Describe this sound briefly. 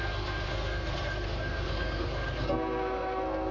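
Approaching CN freight train led by GE Evolution Series diesel locomotives.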